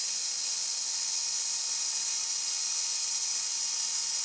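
Manual milling machine's face mill cutting across the hardened, tool-steel-like jaw of a vise under coolant: a steady high-pitched whine and hiss.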